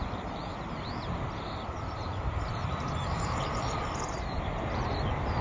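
Jet engines of an easyJet Airbus A320-family airliner landing: a steady rumble that grows louder as the aircraft touches down and rolls out. A small bird chirps faintly in the background.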